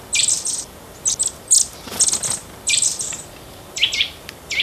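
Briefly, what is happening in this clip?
Small woodland birds calling.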